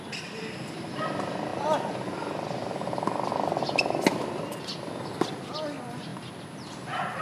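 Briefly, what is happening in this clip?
Tennis balls struck by rackets.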